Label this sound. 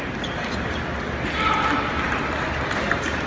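table tennis ball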